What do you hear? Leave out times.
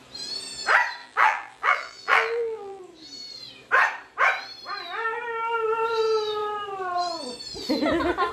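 A cat meowing over and over: a run of short meows.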